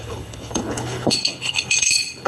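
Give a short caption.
Metal hand tools and loose engine parts clinking and knocking in an irregular string of sharp strikes, some ringing, as the camshaft sprocket bolts and sprockets come off a Ford 2.0L four-cylinder engine.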